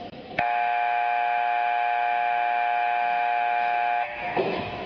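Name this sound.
buzzer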